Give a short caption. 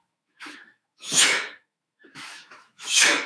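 A taekwon-do practitioner's sharp, forceful breaths out, one with each technique of a pattern.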